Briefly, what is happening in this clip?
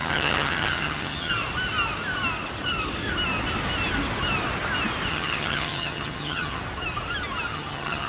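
A crowd of seabirds calling together in a dense chatter of short chirping calls, over surf washing on the shore.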